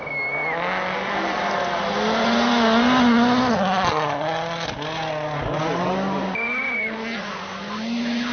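Toyota Yaris WRC rally car's 1.6-litre turbocharged four-cylinder engine held at high revs at full attack on a snow stage, dipping briefly a few times at gear changes or lifts.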